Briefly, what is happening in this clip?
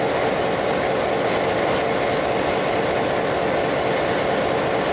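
Clyde-GM G6B diesel-electric locomotive idling steadily at a standstill.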